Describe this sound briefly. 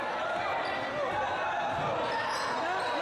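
Basketball being dribbled on a hardwood gym floor during play, under a steady din of many overlapping voices from spectators and players, echoing in a large gymnasium.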